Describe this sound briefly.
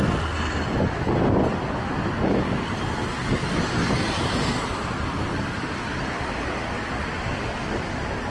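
City street traffic noise, steady and low.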